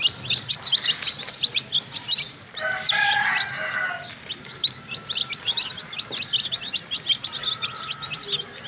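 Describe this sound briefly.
A brood of young chicks peeping without pause, many quick high peeps overlapping.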